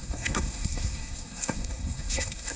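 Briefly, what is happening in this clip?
Fishing net being hauled out of the water over the side of a boat: water dripping and splashing off the mesh.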